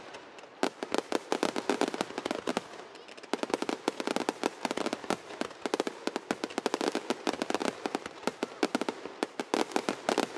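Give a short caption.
Fireworks finale: a rapid, continuous barrage of shell bursts, bangs and crackles.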